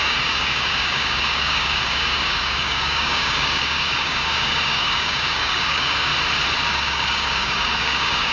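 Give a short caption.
Steady drone of a light aircraft's engine and propeller in cruise, heard on board, mixed with rushing air.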